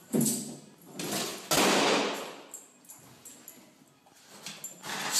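A toy balloon being bumped against a small dog: a few sudden thumps, the loudest about one and a half seconds in, and another near the end.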